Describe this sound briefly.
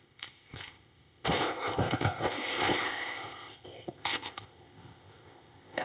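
Kitchen handling noises.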